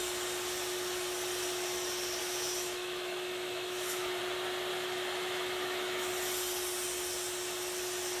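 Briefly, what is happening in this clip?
A miter saw and a Shop-Vac wet/dry vacuum start together: the saw motor spins up to a steady whine over the vacuum's rushing, and the blade is brought down through a piece of wood several times.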